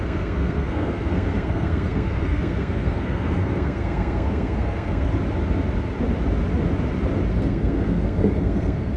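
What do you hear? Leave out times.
Interior running noise of a Keikyu 1500-series train with Toyo GTO-VVVF traction equipment.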